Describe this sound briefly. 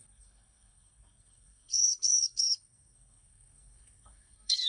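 Bar-winged prinia (ciblek) calling.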